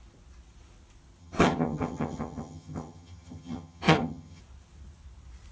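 Two sharp knocks about two and a half seconds apart as tools and parts are handled and put away. The first knock is followed by a short rattle of lighter clicks.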